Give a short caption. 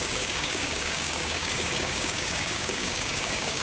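Shallow water running steadily over a rock ledge and down a small cascade: an even, constant stream sound.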